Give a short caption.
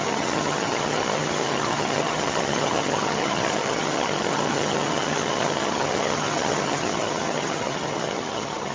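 Shallow river rushing over rocks in small rapids: a steady, dense rush of water.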